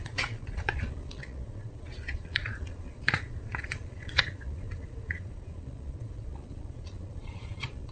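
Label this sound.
slime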